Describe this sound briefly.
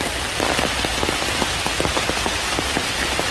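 Heavy rain falling steadily, a continuous hiss dotted with many individual drop hits.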